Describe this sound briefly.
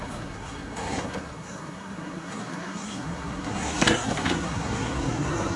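An MST MTX-1 RC monster truck's 3000kV Dynamite electric motor whines steadily as the truck crawls over rocks.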